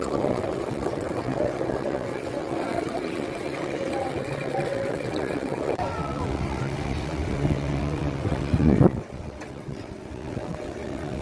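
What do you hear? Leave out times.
A boat engine running steadily, with people talking.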